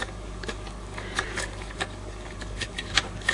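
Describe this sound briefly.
Small irregular clicks and scrapes of fingers handling a plastic carbon-brush holder as it is refitted onto a vacuum cleaner motor, over a faint steady low hum.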